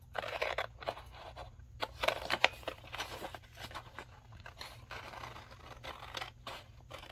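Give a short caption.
Scissors cutting paper by hand.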